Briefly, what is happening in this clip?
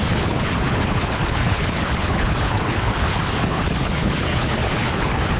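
Yamaha VMAX 1700's V4 engine running steadily at highway cruising speed, mixed with loud wind rush over the onboard microphone.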